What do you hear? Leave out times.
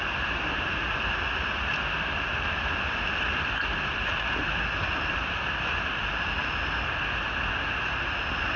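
Steady outdoor ambience: a constant high insect drone over a low rumble.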